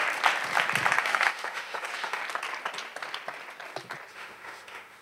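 Audience applauding, strongest at first and gradually dying away over several seconds.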